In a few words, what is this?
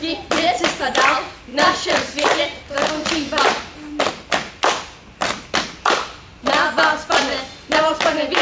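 hand clapping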